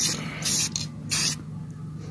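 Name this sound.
spray can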